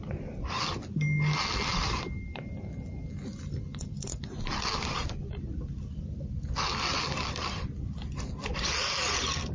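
Baitcasting reel whirring in about six short bursts, each under a second, while a hooked fish is being fought.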